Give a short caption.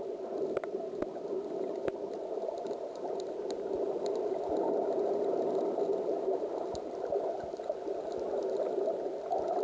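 Muffled underwater water noise recorded by a submerged camera: a steady low rushing with scattered sharp clicks.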